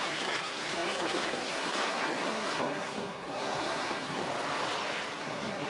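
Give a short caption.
Bell 429 twin-turbine helicopter passing close overhead and climbing away.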